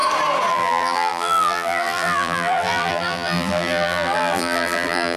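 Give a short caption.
Basketball game sounds in an echoing gym: a ball bouncing on the hardwood floor and short knocks and squeaks from play, under overlapping voices of players and spectators calling out.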